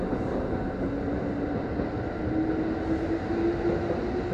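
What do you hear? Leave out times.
Kintetsu limited-express train running past close to the platform: a loud rush of wheel and running noise, with a motor whine that slowly rises in pitch.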